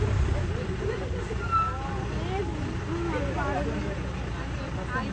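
Steady low rumble of a safari bus engine running at idle, under the chatter of several passengers' voices.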